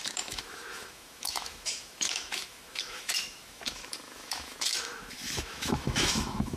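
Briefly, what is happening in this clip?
Small plastic LEGO pieces clicking and clattering on a tabletop as they are picked through by hand, in a string of irregular sharp clicks.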